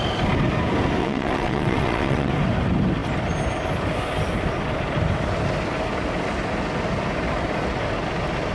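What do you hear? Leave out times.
Steady road traffic at a busy intersection: a dump truck and cars driving past, engine and tyre noise throughout.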